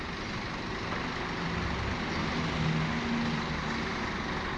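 Toyota 1.5-tonne forklift engine running steadily while the forks are being adjusted on the hydraulics. A deeper hum comes in after about a second and a half and holds.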